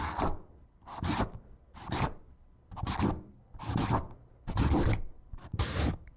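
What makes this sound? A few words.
scraping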